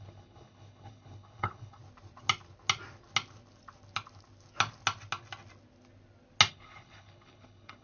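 Serrated plastic knife sawing through the crisp, crumb-coated crust of a baked meat and chicken roll in a ceramic baking dish: a scattered run of sharp crackles and clicks, the loudest about six and a half seconds in.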